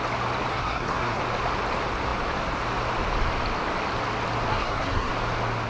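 Steady rush of a shallow river running over stones, with a low steady hum underneath.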